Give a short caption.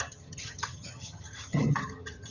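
Screwdriver working a terminal screw on the plastic-cased Selec CH403 thermostat's rear terminal block: a run of small clicks and scrapes.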